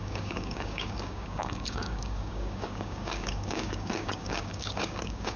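Close-miked chewing of a sushi roll: soft, irregular wet mouth clicks and smacks, the sharpest about one and a half seconds in, over a low steady hum.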